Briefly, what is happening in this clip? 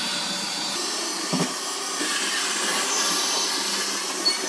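Ultenic D10 robot vacuum-mop running steadily as it cleans a spill, an even motor whir with a high hiss.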